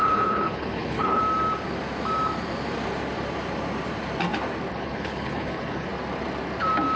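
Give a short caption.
Deere 75G excavator's diesel engine running steadily while it is unloaded.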